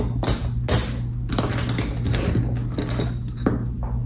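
A run of irregular light clicks and clacks from small hard objects being handled, the loudest about half a second and half a second in, with another cluster near the end.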